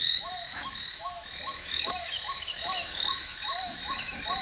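Frogs calling: a regular series of short croaks that rise and fall in pitch, about two a second, over a faint steady high-pitched tone.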